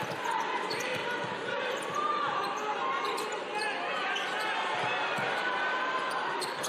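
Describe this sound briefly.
Basketball game sound: the ball being dribbled on a hardwood court, sneakers squeaking as players cut, and the voices of the crowd and players over a steady crowd murmur.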